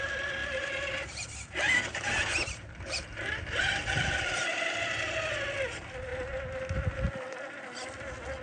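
Electric RC rock crawler's motor and geared drivetrain whining at crawl speed, its pitch gliding up and down as the throttle is fed in and eased off. Two short low thumps come about three and a half and six and a half seconds in.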